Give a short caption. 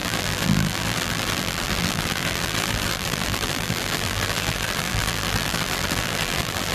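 Torrential rain hissing steadily in a heavy downpour.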